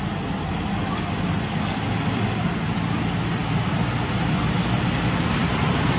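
Steady outdoor background noise with a low rumble, slowly growing a little louder.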